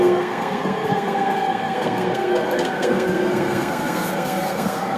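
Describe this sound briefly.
Running sound inside a JR East E231 series electric train's motor car: the traction motors and VVVF inverter whine as several tones falling slowly in pitch as the train slows, over steady rumble from wheels on rail, with a few faint clicks.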